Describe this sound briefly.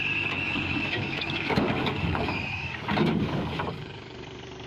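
Mahindra Bolero pickup moving on a rough dirt track.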